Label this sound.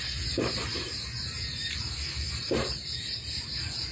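knife chopping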